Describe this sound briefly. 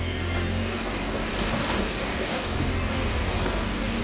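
Jeep Wrangler Rubicon's engine running as it crawls along a dirt and gravel trail, its note rising and falling a little, with tyre noise on the gravel and wind on the microphone.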